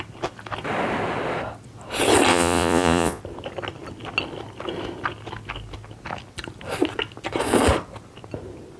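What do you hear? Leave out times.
Mouth sounds of eating.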